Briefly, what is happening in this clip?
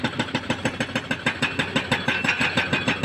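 Hydraulic breaker on a Komatsu excavator hammering concrete in rapid, even blows.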